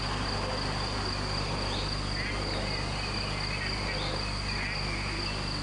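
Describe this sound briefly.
Crickets chirping in a steady, evenly pulsing high trill over a low, steady hum.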